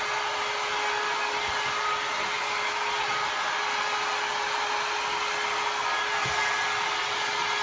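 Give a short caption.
John Frieda Salon Style 1.5-inch hot air brush switched on and blowing.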